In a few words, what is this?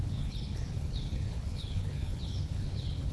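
bird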